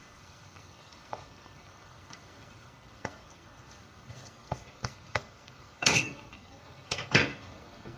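Wooden spoon and plate knocking and scraping against a metal pan as torn bread is tipped into hot ghee and stirred, over a faint sizzle. The knocks come more often in the second half, with two louder clatters near the end.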